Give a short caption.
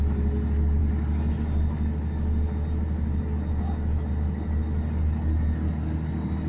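Scania N113DRB double-decker bus's rear-mounted diesel engine droning steadily under way, heard from inside the passenger saloon.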